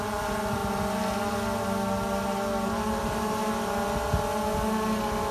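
DJI Phantom 4 Pro V2 quadcopter flying under load, carrying a full-size life preserver on a cord, its propellers making a steady whine of several tones whose pitch wavers slightly.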